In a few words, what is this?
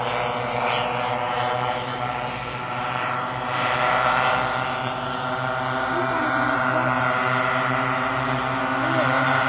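model airplane engine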